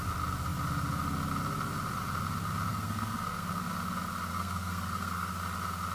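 A steady low mechanical hum, like an engine or motor running, under a constant higher-pitched whine.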